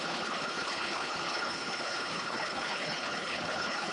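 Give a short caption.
Airbus H160's twin Safran Arrano turboshaft engines running steadily, a constant high turbine whine over a broad rushing noise.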